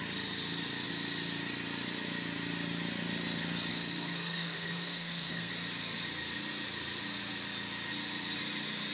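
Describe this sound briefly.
Compressed air hissing steadily through a red air hose into a finned aluminium air-driven device on a drum, with a faint squealing whine. It starts suddenly as the hose is connected and stays steady.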